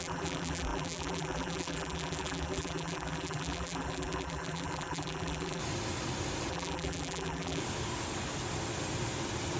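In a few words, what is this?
helicopter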